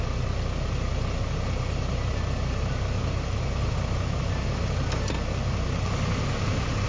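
Toyota Land Cruiser 61's turbo-diesel engine idling steadily.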